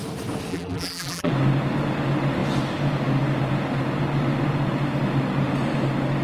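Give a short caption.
Automatic spouted-pouch filling and sealing machine running.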